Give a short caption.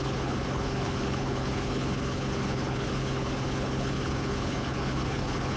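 Cessna 180 Skywagon's 520 six-cylinder engine and three-bladed propeller at climb power just after takeoff. It makes a steady, even drone with a strong low hum, which the crew calls loud and put down mainly to the propeller.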